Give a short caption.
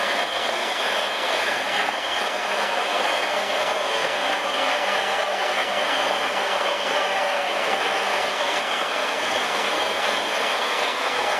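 Electric rotary polisher running steadily, its foam buffing pad spinning on car paintwork to cut back a scratch with compound; a steady, unchanging motor whine.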